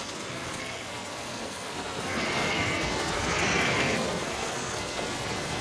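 Steady hiss of outdoor jungle ambience with faint rustling, and two faint high buzzing calls in the middle.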